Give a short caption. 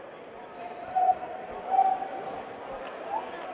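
Gym murmur of distant voices.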